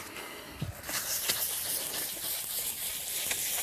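Fine sanding sponge rubbed lightly back and forth over a glazed ceramic tile, a steady scratchy hiss starting about a second in. It is taking the shine off the glaze before painting.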